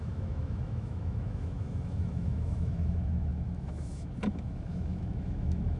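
Steady low rumble of a car's engine and tyres on the road, heard from inside the cabin, with one brief knock about four seconds in.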